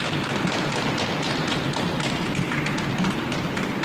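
Scattered applause from a small audience: irregular, separate hand claps.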